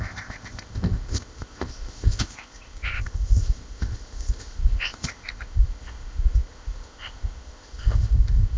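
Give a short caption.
Eurasian magpies giving short, harsh chattering calls around a feeding bearded vulture, over gusty wind rumble on the microphone.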